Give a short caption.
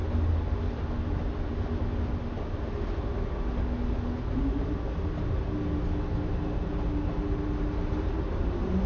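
Electric hybrid car ferry's propulsion machinery running as the ferry manoeuvres in to the quay: a steady low rumble with humming tones that shift pitch.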